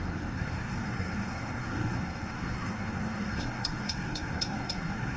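Old Sumitomo excavator's diesel engine running steadily. A little over halfway through, a quick run of sharp metallic clinks starts, about four a second.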